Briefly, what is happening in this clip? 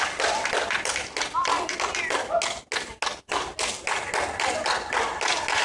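Audience clapping.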